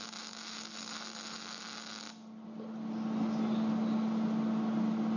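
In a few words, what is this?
welder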